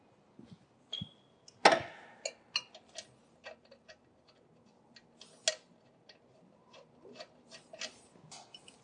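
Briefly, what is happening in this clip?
Ratchet wrench clicking rapidly as it tightens the retaining nut on a Tru-Vee opener blade, in two runs.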